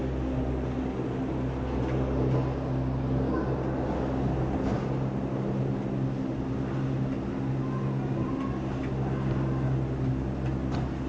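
Poma detachable gondola station machinery running: a steady hum with several low, even tones over a rumble, from the rubber-tyred wheels and drive carrying a cabin's grip along the station rail.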